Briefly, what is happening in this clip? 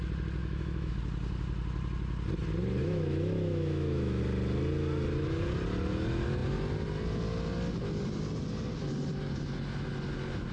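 The 2019 Yamaha R1's crossplane inline-four engine runs steadily as the bike moves along.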